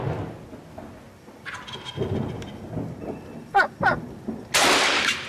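Wild turkey gobbling several times, with two very loud, sharp calls a little under four seconds in. A loud blast with a long noisy tail follows about five seconds in and cuts off abruptly.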